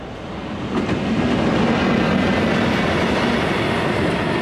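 A short freight train, a diesel locomotive hauling a tank wagon, passes close by over a level crossing, its wheels clattering on the rails. The sound swells about a second in, holds loud, and starts to fade near the end.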